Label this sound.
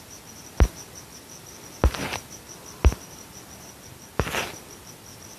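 phone taps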